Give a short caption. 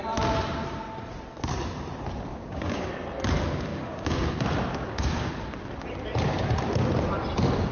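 Basketball play on a wooden gym floor: the ball bouncing and thudding, sneakers squeaking in short high squeals, and players' voices calling out across a large echoing hall.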